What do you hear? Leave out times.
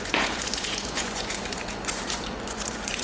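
Crackling, crinkling noise.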